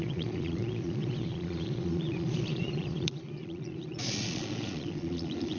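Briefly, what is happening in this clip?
Small birds chirping and twittering in quick short calls over a steady low hum.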